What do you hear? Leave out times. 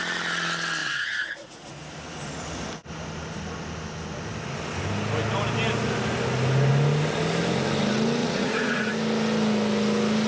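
Ford crew-cab diesel pickup doing a burnout: the engine revs climb and fall again and again over a steady high tyre screech. The sound breaks off abruptly a few times between takes.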